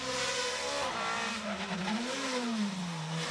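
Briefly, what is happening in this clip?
Several Peugeot rally cars, one after another, at full racing speed through bends: their four-cylinder engines rev high, with the pitch climbing and dropping again and again through gear changes and lifts for corners. There is some tyre squeal.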